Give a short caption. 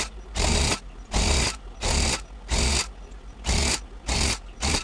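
Hand-held tufting gun running in short bursts, stopping and starting many times as it punches blue yarn into the backing cloth.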